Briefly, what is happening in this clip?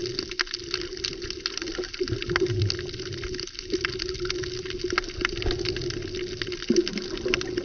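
Muffled underwater water noise from a submerged action camera: a continuous swishing and gurgling wash with a steady low hum underneath.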